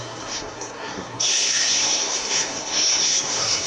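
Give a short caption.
Packing noise.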